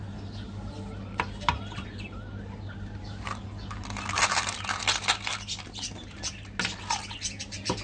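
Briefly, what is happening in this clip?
Foil and plastic candy wrappers crinkling and tearing as chocolate wafer bars are unwrapped by hand, in irregular crackly stretches with a few sharp clicks. Later, small candy-coated chocolate beans rattle out of a small plastic bottle into a palm. A steady low hum runs underneath.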